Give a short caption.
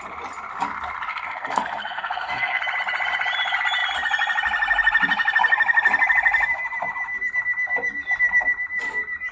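Malinois Waterslager canaries singing. Quick repeated notes give way to a dense warbling stretch and a long, steady, high trill.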